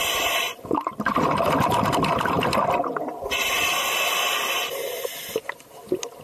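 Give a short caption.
A scuba diver breathing underwater through a regulator: a steady hiss on each inhale alternating with a burble of exhaled bubbles, two breaths.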